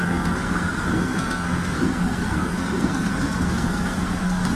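211 series electric train running on plain track, heard from inside the driver's cab: steady rumble and wheel-on-rail noise with a constant low hum.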